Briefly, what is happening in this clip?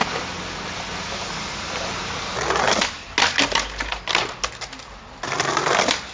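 Skateboard wheels rolling over pavement and brick, broken by sharp clacks and scrapes as the board strikes and grinds ledges.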